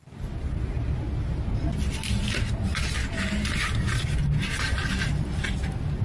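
Kitchen utensils and dishes clinking and scraping as food is dished up. Scattered light clicks and scrapes play over a low steady hum.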